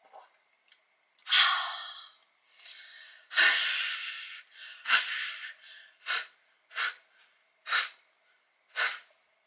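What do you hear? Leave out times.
A woman's sharp, breathy non-speech vocal bursts: two long loud ones.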